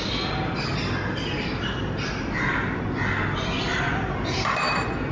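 Birds calling in the background: short high calls repeating about twice a second. One sharp clink sounds a little before the end.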